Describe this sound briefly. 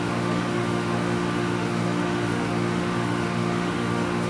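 Steady electrical hum of a running machine, unchanging throughout.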